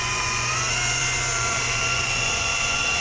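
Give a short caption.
Handheld electric glass polisher whining steadily as its pad works on window glass.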